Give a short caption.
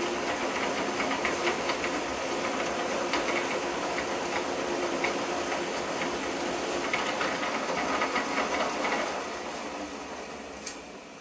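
Drill press running steadily while its bit bores into a wooden ball held in a small clamp.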